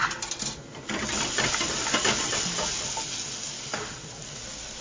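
Diced onions, soft from steaming, sizzling in a stainless steel saucepan over a gas flame while a wooden spatula stirs and scrapes them around the pan. A few knocks come in the first second, and the sizzle starts about a second in and slowly fades.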